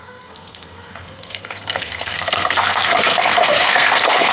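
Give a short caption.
Whole spices frying in hot oil.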